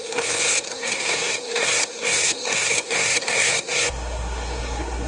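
Quick back-and-forth scraping strokes worked by hand on a metal file, about two a second, for about four seconds and then stopping.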